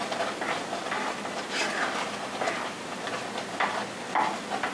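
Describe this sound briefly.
A spatula scraping and knocking against a cooking pot as rice is stirred while its water cooks off, kept moving so the rice doesn't stick. It sounds as irregular soft clicks and scrapes.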